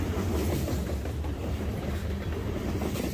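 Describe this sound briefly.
Freight train rolling past, a steady loud rumble of railcars with the wheels clicking over the rail joints.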